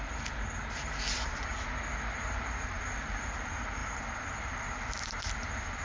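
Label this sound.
background hum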